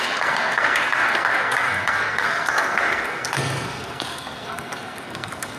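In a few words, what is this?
table tennis ball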